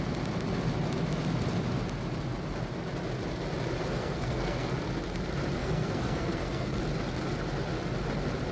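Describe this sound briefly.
Heavy rain falling on a car's roof and windows, heard from inside the cabin, over a steady low hum from the car.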